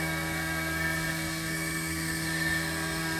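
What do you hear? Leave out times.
Fujitsu outdoor unit running with a steady humming noise: a strong low tone with a ladder of higher tones above it. The hum is an abnormal vibration noise that carries through the wall-mounted bracket into the house siding.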